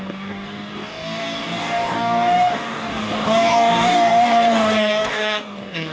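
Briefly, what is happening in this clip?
Rally car engine running at high revs.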